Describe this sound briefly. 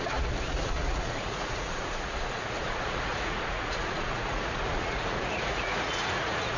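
Wind buffeting the microphone over the steady rush of waves breaking on the shore.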